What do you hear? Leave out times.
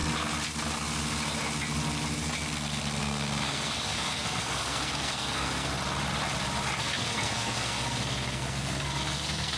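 Picursa tracked hydraulic forestry mulcher running and shredding brush and undergrowth with its front mulching head: a steady engine note over a dense grinding, churning noise.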